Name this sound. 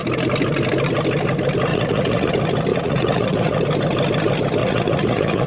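car engine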